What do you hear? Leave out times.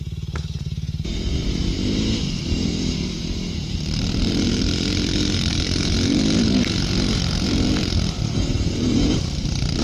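GasGas EC 300F enduro bike engine heard from the bike.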